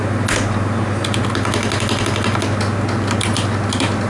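Computer keyboard typing: scattered key clicks, with one louder click about half a second in and a quick run of keystrokes after about a second.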